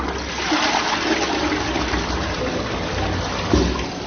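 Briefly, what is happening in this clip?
Toilet flushing.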